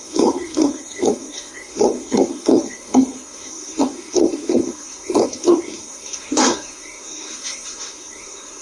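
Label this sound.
scissors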